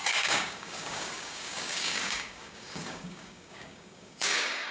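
A Beeman .22 air rifle fired once with no pellet loaded, muzzle pointed straight at the sound meter's microphone: a single sharp crack near the end, which reads about 119 dB on the meter. A few lighter clicks and knocks from handling come in the first second.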